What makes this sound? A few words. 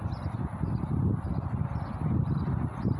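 wind noise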